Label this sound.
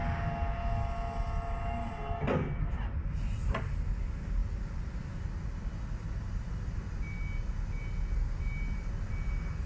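forklift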